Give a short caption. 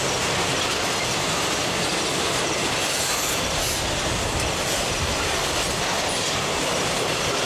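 Freight train wagons, hopper cars among them, rolling past close by: a steady wheel-on-rail rumble with scattered clicks as the wheels cross the rail joints.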